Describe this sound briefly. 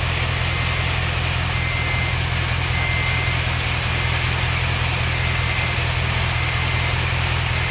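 Car engine idling, heard inside the cabin as a steady low hum.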